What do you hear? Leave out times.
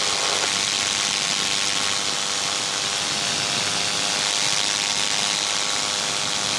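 Powered paraglider (paramotor) engine and propeller running steadily in flight, with a constant hum and a strong even hiss.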